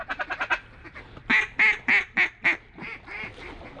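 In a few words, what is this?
duck call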